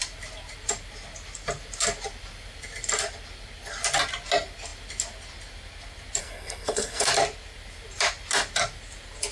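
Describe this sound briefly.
Irregular light metallic clicks of a domestic knitting machine's latch needles being pushed and moved by hand along the needle bed, some coming in quick pairs or small clusters.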